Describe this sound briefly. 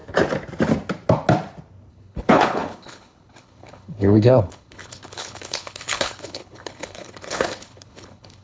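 Plastic wrap and foil trading-card packs crinkling and tearing as a cardboard mega box is opened and its packs are unwrapped, in irregular rustling bursts.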